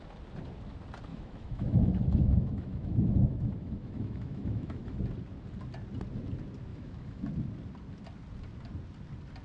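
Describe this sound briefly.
Steady rain with the tick of drops near the microphone.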